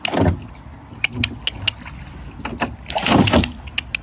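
Wooden rowing boat's oars pulling through the water: two splashing strokes about three seconds apart, with light clicks and knocks in between.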